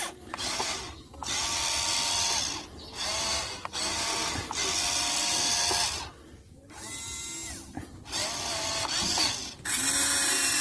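Electric gear motors of a toy Volvo RC excavator whirring as the boom, arm and bucket are driven from the remote. The whine runs in repeated bursts of one to two seconds with short stops between them, and the last burst near the end is the loudest.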